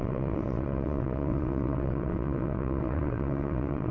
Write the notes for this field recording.
night drones from the sewage works